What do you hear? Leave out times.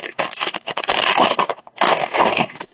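Foil wrapper of a Panini Prizm basketball hanger pack being torn open and crinkled by hand, in uneven bursts of crackling rustles.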